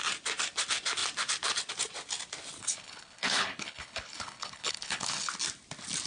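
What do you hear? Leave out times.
A paper mailing envelope being snipped open with scissors and torn, with sharp snips and crackling.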